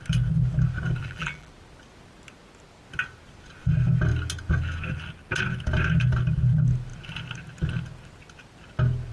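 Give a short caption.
Sulphur-crested cockatoos feeding at a metal dish right by the microphone: irregular clicks, taps and knocks of beaks and feet on the dish, with low thumps.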